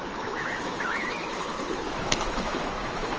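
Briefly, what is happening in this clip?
Small mountain creek flowing steadily over a riffle, an even rush of running water.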